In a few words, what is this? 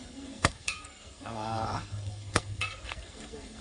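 paintball marker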